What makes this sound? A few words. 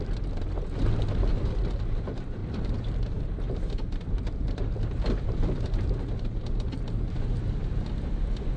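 car engine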